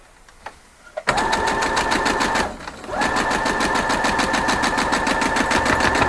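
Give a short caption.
Domestic electric sewing machine stitching a seam at steady speed, its motor whine under rapid needle strokes.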